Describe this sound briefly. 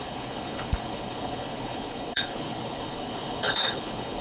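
Metal spoon clinking against a small glass bowl of cornstarch slurry.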